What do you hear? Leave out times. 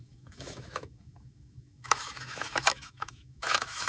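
Hands handling a roll of washi tape and its packaging.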